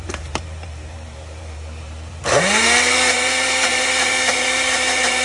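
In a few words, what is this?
blender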